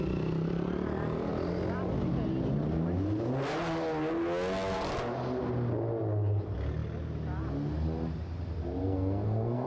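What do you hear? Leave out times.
Cars pulling away under hard acceleration one after another, each engine climbing in pitch as it revs.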